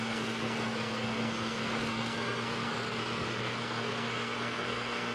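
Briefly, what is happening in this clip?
NutriBullet personal blender running at full speed, grinding dried, baked eggshells into a fine powder.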